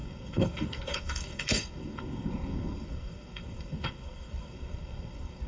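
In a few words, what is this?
lighter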